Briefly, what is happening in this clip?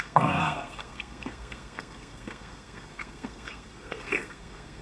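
A person eating seafood ramyeon: chewing, a few longer slurps of noodles and broth, and light clicks of chopsticks and spoon against the bowl.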